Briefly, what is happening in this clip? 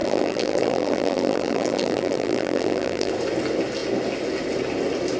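Steady rain ambience: a dense, even rush of rain with a few faint drop ticks, starting abruptly at a cut.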